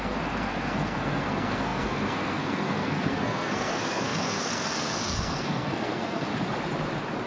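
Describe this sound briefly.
Steady rushing of a mountain stream through a gorge.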